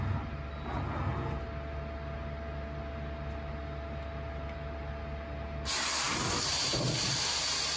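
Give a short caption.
Okuma MF-46VA machining center powered up, a steady hum with a thin whine.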